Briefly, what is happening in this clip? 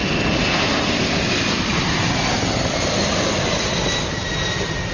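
Boeing 747-400 freighter's four jet engines at takeoff power as it lifts off and climbs past.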